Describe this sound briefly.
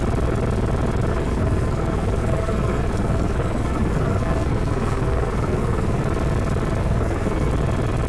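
Helicopter cabin noise in steady flight: a constant low rotor and engine drone with a steady whine of several fixed tones above it, heard from inside the cabin.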